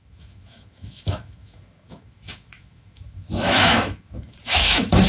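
A pen drawn along the edge of a wooden ruler across pattern paper, a scratchy rub about three and a half seconds in, after a few light ticks of the ruler being set down. Near the end come louder sudden handling noises as the ruler and paper are shifted.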